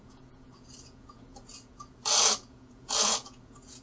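Trigger spray bottle of glass cleaner squirting twice, two short sprays about a second apart. It is wetting a 3D print on a taped glass print bed to loosen it for removal.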